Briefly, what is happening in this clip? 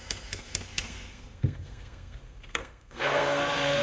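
A quick run of light taps.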